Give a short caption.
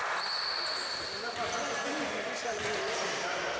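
Indoor basketball game: the ball bouncing on a hardwood court, short high squeaks of sneakers, and players' voices calling out, all echoing in a large hall.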